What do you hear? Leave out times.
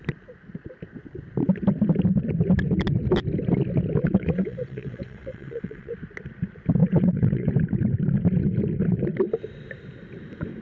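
Scuba diver breathing through a regulator underwater.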